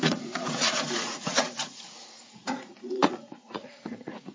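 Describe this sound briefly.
Irregular knocks, clicks and rubbing from a red plastic small-engine shroud being picked up and handled in a parts-washer tank.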